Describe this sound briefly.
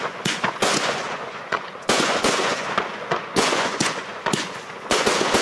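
Firework display: aerial shells bursting in the sky.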